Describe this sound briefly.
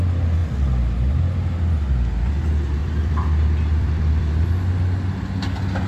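Komatsu hydraulic excavator's diesel engine running under load as it digs and loads, its low hum dipping and rising as the hydraulics work.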